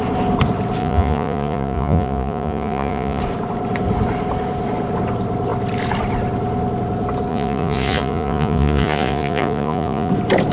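A small fishing boat's motor running steadily, a constant hum in two tones, with a few short hisses.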